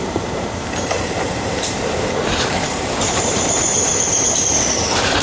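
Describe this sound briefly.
Soft whispering with faint rustling.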